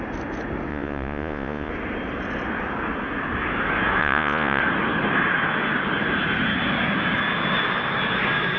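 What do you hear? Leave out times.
Boeing KC-135E Stratotanker's four Pratt & Whitney TF33 turbofans on landing approach with gear down.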